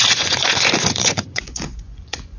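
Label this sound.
foil wrapper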